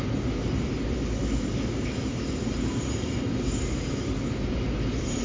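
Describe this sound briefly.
Freight train of covered goods wagons rolling past: a steady rumble of steel wheels on rail.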